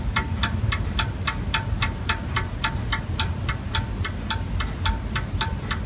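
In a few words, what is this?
mantel clock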